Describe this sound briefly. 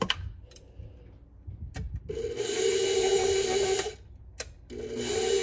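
A few knocks and scrapes against the mixer's stainless steel bowl.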